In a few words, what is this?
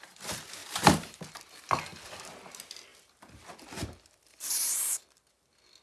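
spray paint can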